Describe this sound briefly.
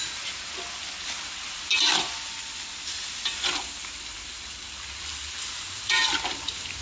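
Minced chicken sizzling steadily in a metal wok while a metal spatula scrapes and knocks against the pan.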